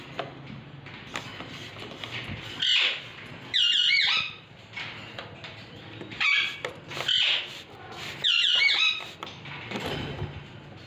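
Alexandrine parakeets giving loud, harsh squawks, about five calls over six seconds, starting about two and a half seconds in. Some calls are broken into quick stuttering notes.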